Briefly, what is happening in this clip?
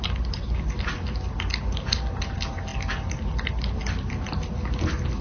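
Elderly cat chewing dry food (kibble) from a stainless steel bowl.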